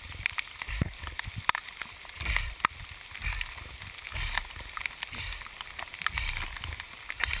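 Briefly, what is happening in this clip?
Waterfall water pouring and splashing right onto a body-mounted camera, a steady rushing hiss with many sharp ticks and irregular low thumps.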